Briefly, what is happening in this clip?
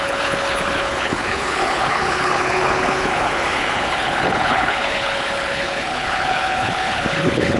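A train of old two-axle freight wagons rolling slowly away along the track, a steady running noise with a thin high whine that switches between two pitches and comes and goes. A few clanks.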